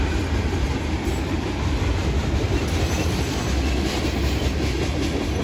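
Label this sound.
freight train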